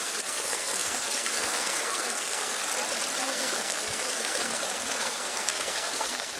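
Steady rush of running water, like a stream or mill channel flowing, with faint voices under it.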